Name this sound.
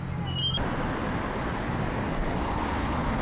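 traffic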